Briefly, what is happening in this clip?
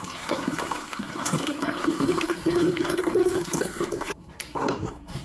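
Water poured from a pitcher into a wide-mouth plastic water bottle, the gurgle rising steadily in pitch as the bottle fills.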